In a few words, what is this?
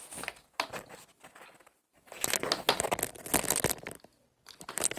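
DVD case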